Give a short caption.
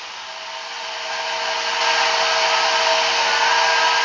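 A steady, even hiss like a small motor or blower, with a faint steady hum under it.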